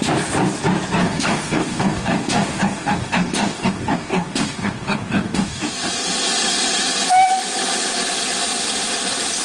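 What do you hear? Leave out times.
Steam locomotive exhaust beats as a train pulls away.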